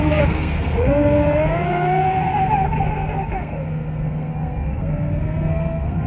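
Atomik Barbwire XL RC boat's brushless motor whining on a 3S battery, its pitch climbing and falling as it speeds up and slows, over a steady low rumble.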